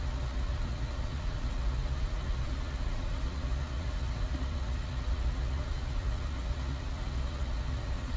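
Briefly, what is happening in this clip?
Steady ambient background noise: a low, even rumble with a faint hum that does not change.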